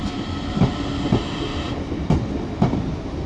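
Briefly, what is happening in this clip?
DART electric train, unit 8603, running past: a steady rumble with irregular sharp clacks as its wheels cross rail joints.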